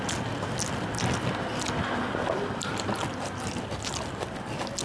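Close-miked eating sounds: wet chewing with irregular sharp mouth clicks and smacks, along with fingers mixing rice with mashed vegetable on a metal plate, over a steady background hiss.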